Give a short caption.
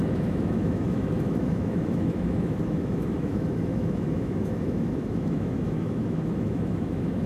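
Cabin noise inside an Airbus A319 on its landing rollout.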